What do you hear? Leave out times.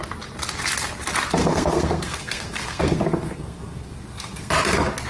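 Disposable plastic piping bag crinkling as it is handled and twisted, in a run of rustles.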